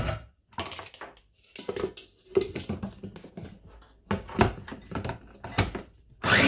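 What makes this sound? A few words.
kitchenware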